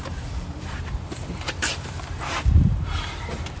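Cargo being shifted in an open car boot: light rustling and clicks, with a dull thump a little under three seconds in, over a steady low rumble.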